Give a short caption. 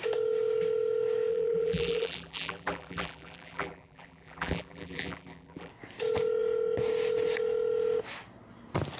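Telephone ringback tone heard over a phone line.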